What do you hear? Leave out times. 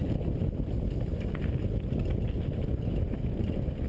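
Wind buffeting a helmet-mounted GoPro's microphone at speed, mixed with the downhill mountain bike's tyres crunching over dirt and rock and the bike rattling, with a few sharp knocks.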